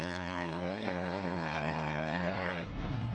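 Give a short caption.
Motocross bike engines revving up and down again and again as the bikes accelerate out of turns and over jumps on a dirt track.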